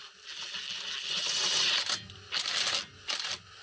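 Cordless driver with a 10 mm hex bit driving a self-tapping screw through a solar panel mounting bracket and the clip underneath: the motor whirs steadily for about a second and a half, then runs in two short bursts.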